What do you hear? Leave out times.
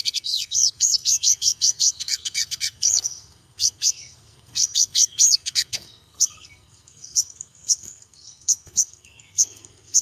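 Female olive-backed sunbird calling to attract a male.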